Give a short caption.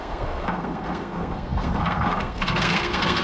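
Outboard motor of a small boat running under way, with wind and water noise.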